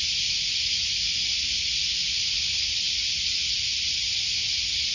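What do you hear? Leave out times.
Large brown cicadas (aburazemi) calling in a chorus.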